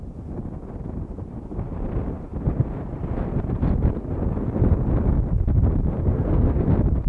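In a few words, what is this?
wind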